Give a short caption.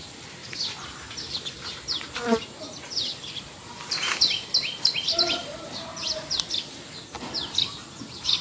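Outdoor birds chirping in rapid trains of short, high calls that repeat again and again, over a steady high insect drone.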